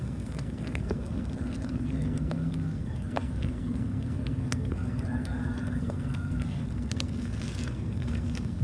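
Several cats chewing raw fish, with scattered small clicks and crunches, over a low steady hum through most of it.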